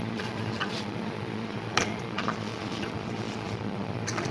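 Fried mathri pieces set one by one into sugar syrup in a steel bowl: a few light clicks and taps of the pieces against the steel, the sharpest about two seconds in, over a steady low hum.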